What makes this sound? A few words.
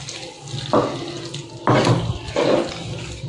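stirring spatula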